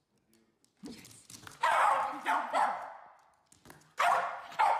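Jack Russell terrier barking in play, about five loud barks in two groups after a quiet first second, ringing briefly in the room.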